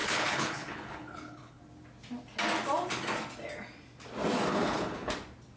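Metal baking pans scraping onto wire oven racks and the racks sliding in, in three rattling bursts.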